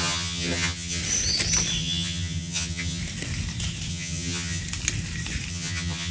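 Crackling and rustling of forest leaf litter as someone moves about, many short sharp crackles over a low rumble, with a couple of brief high chirps about one to one and a half seconds in.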